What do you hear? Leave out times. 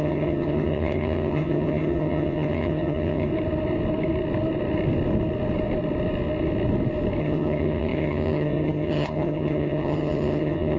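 Wind rushing over the microphone of a camera on a moving bicycle, a steady loud roar with a constant whine running through it.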